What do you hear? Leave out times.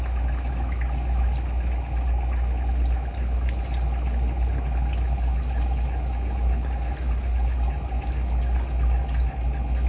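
Aquarium aeration: an air line driving a sponge filter in a fry container, with light bubbling and trickling water over a steady low hum.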